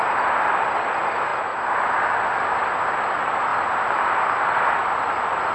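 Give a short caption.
Night insect chorus of crickets and other insects: a dense, steady hum with a few faint ticks.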